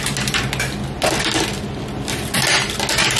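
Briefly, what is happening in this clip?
Irregular clicks, knocks and light clattering of a metal-cased fluorescent light ballast and its wire leads being handled and set down on a workbench, with a steady low hum underneath.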